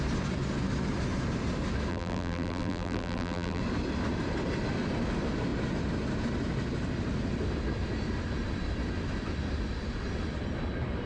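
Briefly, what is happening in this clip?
Freight cars (gondolas and covered hoppers) of a mixed freight train rolling past at close range: a steady rumble of wheels on rail with clickety-clack from the rail joints.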